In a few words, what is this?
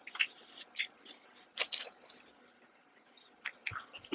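chewing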